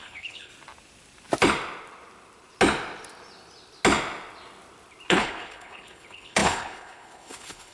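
Sledgehammer driving a steel felling wedge into the back cut of a rotten tree: five sharp strikes about a second and a quarter apart, each ringing briefly.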